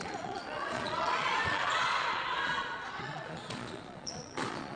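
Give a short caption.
A basketball bouncing on a hardwood gym floor under loud, echoing voices of spectators and players.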